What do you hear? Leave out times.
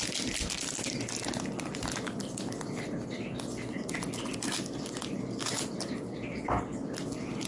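Foil wrapper of a Pokémon booster pack crinkling as it is handled.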